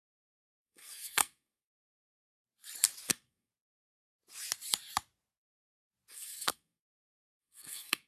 Sound effects > Objects / House appliances
Tripod Leg Unlock/Extend B
Extending and retracting a tripod. Recorded with a Zoom H2n, using only the mid microphone (single cardioid condenser)
camera, extend, lock, monopod, protract, retract, selfie, selfiestick, stick, tripod, unlock